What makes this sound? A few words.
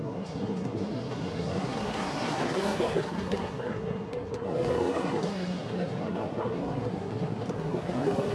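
SUV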